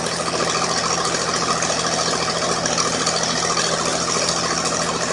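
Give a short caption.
Stick welding with 3/16-inch 6013 rods.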